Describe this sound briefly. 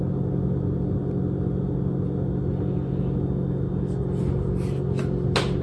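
Steady low electrical hum of room tone.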